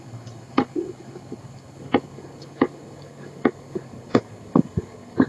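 Sharp clicks from a computer's mouse or keys: single clicks about once a second, then a quick run of five or six near the end.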